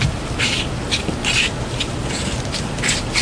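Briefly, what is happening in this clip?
Several faint, short scraping strokes of a palette knife spreading whipped spackle paste across a plastic stencil.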